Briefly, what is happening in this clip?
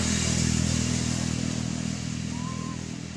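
An engine running steadily and fading away as it recedes.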